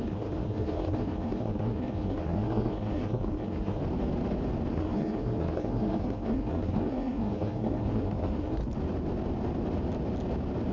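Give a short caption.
Steady in-cabin drone of a Mazda RX-8 cruising at expressway speed.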